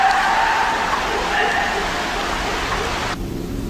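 A loud, steady rushing hiss with a faint, drawn-out high cry in it. The hiss cuts off suddenly about three and a half seconds in.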